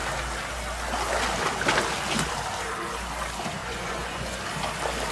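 Water splashing and dripping as large live catfish are hauled up out of a water tank, with a few sharper splashes, over a steady low rumble.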